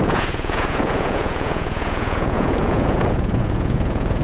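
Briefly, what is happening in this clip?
Helicopter rotor and turbine noise heard from the open cabin door, mixed with rushing wind.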